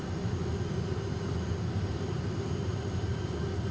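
Steady low drone of an Airbus A320's engines and airflow heard in the cockpit on short final, a continuous rumble with an even hum running through it.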